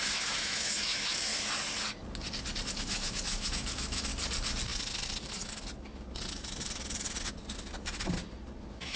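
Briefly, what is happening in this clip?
Aerosol cleaner hissing in bursts as it is sprayed through a straw onto a phone circuit board to clean off corrosion. Between the bursts come passages of quick, scratchy rubbing strokes on the board.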